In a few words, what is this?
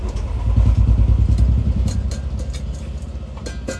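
motor vehicle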